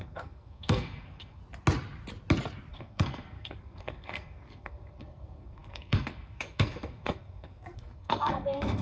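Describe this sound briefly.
Basketball bouncing on an asphalt driveway.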